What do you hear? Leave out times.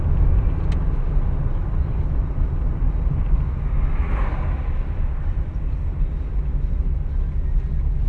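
Car driving on a town road, a steady low rumble of engine and tyre noise heard from inside the cabin through a dashcam's built-in microphone, with a few brief swells of louder noise.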